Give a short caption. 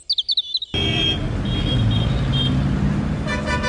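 Birds chirping softly.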